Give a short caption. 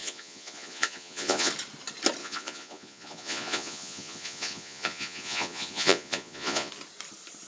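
A metal spoon stirring crab pieces in a metal cooking pot, with irregular clinks and scrapes against the pot's sides.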